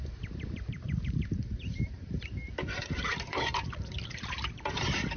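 Metal ladle stirring milk in an aluminium pot: the milk sloshes in two short spells, with one sharp knock of the ladle against the pot a little past the middle.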